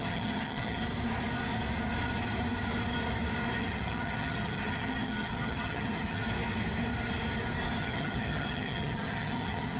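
Loaded coal hopper wagons of a long freight train rolling past close by: a steady rumble of wheels on rail, with several thin, high-pitched tones ringing over it throughout.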